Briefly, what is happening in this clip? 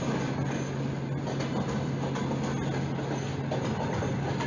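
Freight train of boxcars and flatcars rolling steadily past at close range: a continuous rumble with the wheels clicking and clattering over the rail joints.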